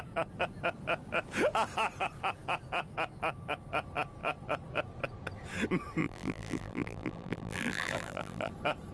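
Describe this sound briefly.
A man's long, drawn-out laugh voiced by an anime voice actor.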